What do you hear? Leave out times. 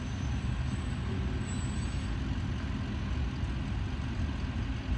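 Manifest freight train's cars rolling past a level crossing: a steady low rumble that stays even throughout, with road vehicles idling as they wait for the train.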